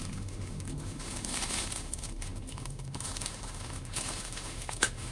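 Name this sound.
plastic bag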